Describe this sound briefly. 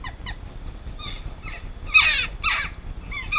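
A group of corvids calling: many short, harsh calls one after another, some overlapping, with a few louder ones.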